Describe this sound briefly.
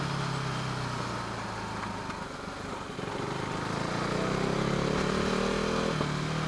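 Motorcycle engine heard from the rider's position, its note climbing and falling again and again as it accelerates and eases off in traffic.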